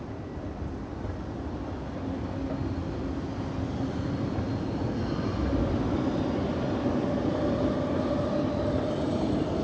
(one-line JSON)
{"title": "Moving Stairway, Metro Station Jacques Brel, Anderlecht, Belgium - Metro-Station Jacques Brel", "date": "2016-10-15 16:00:00", "description": "Moving Stairway and Ambiance of the Metro-Station Jacques Brel in 1070, Anderlecht/Belgium.", "latitude": "50.85", "longitude": "4.32", "altitude": "37", "timezone": "Europe/Brussels"}